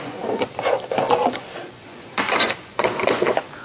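Brief, irregular clicks and rustles of handling at a sewing machine and the quilt pieces under its foot, in four or five separate short bursts with quiet gaps between them.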